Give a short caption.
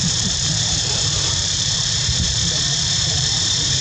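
Steady, high-pitched chorus of insects buzzing without a break, over a low steady rumble.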